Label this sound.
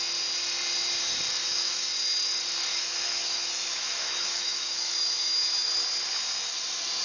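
RC helicopter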